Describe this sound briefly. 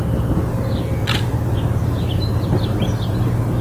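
NSWGR 400-class rail motor 402 with its twin 6-71 diesel engines running as it approaches, a steady low hum that slowly grows louder. Birds chirp throughout, and there are a few sharp clicks.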